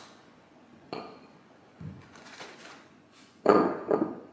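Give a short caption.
Cookies set one by one into a glass cookie jar, knocking and clinking irregularly against the glass, with rustling of the plastic cookie packaging in between.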